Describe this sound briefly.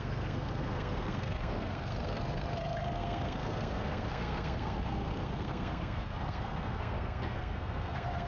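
Car driven hard on a race circuit: engine running steadily under heavy road noise, with several short tyre squeals.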